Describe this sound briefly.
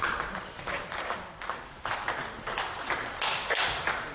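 Table tennis rally.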